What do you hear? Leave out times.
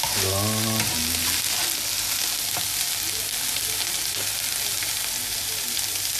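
Food frying and sizzling in a non-stick pan, stirred with a spatula, with scattered light clicks and scrapes of the spatula against the pan.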